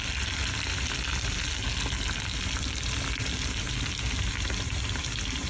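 Hot sauce sizzling in melted butter in a pan as it is stirred: a steady crackling sizzle with scattered sharp pops.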